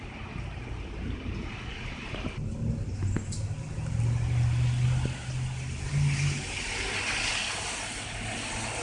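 Car driving past on a wet street. Its engine hums low and steady, then the hiss of its tyres on the wet road swells about five and a half seconds in and fades.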